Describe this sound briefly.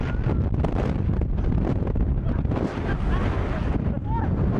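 Loud, steady rush of air buffeting the camera microphone during a tandem skydive freefall, with faint shouts breaking through the wind now and then.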